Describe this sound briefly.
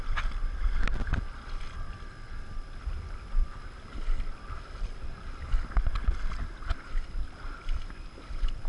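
Shallow lake water sloshing and splashing as someone wades through it holding a camera low, with wind rumbling on the microphone.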